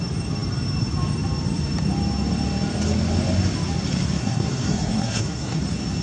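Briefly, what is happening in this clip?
Steady low rumbling background noise with a few faint, thin high-pitched tones running through it.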